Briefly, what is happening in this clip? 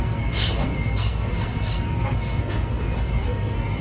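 Cabin noise of a CRH380B high-speed train running.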